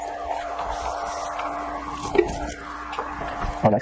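Small electric air pump running with a steady hum as it inflates a basketball through a needle hose, cutting off near the end.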